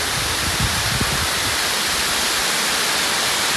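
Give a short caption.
Running water of a small mountain stream spilling over rock, a steady rushing hiss.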